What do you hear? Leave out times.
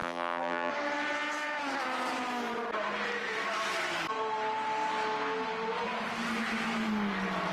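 Racing saloon cars' engines running hard as they pass one after another, each engine note falling in pitch as it goes by, with sudden jumps from one pass to the next.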